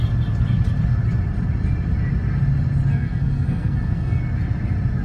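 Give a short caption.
Steady rumble of a moving road vehicle heard from on board.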